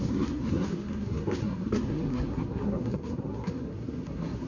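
Metre-gauge passenger train running along the track: a steady heavy rumble from the coaches, with the wheels clicking over rail joints a few times a second.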